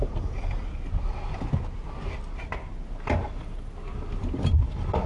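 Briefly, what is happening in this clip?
Work noise from hands and tools under a truck's dashboard.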